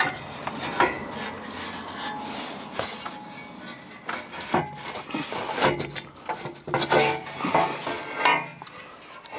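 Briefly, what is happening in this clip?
Steel exhaust header (extractors) clanking and scraping against the car's chassis and engine bay as it is worked loose and pulled out from underneath.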